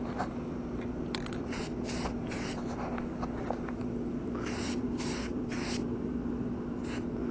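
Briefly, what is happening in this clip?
Aerosol spray-paint can hissing in short bursts, a few quick bursts at a time in four groups, laying a coat of paint on a maul head.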